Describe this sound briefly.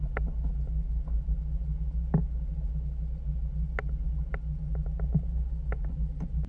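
Small outboard motor running steadily.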